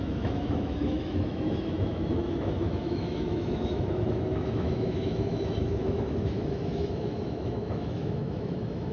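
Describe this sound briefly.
New York City Subway R160 train pulling out of the station.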